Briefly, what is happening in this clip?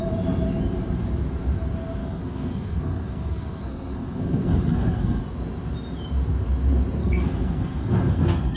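Tram running on its rails, heard from inside the car: a steady rumble of wheels on track.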